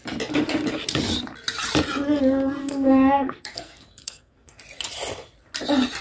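Cutlery clinking and scraping against plates and bowls as noodles are eaten, in scattered light clicks. About halfway through, a voice holds a steady hum for a second and a half.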